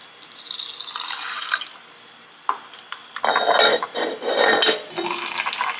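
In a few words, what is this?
pot lid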